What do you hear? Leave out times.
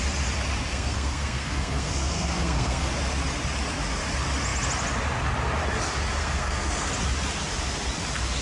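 Street ambience: a steady rumble of road traffic.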